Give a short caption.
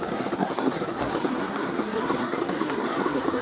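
Sled sliding fast down a packed-snow trail: a steady scraping rumble of the sled on the snow, with a few sharp knocks.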